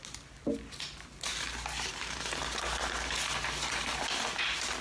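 Paper rustling and crinkling as a folded printed document is opened out and handled, starting about one and a half seconds in.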